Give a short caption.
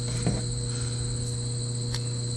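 A few faint clicks and taps as a quick-release bar clamp and a metal spreader bar are handled against a sling chair frame, over a steady low hum and a thin high whine.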